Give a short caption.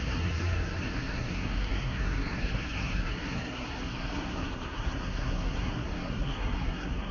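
Street traffic on wet roads: a vehicle passes close.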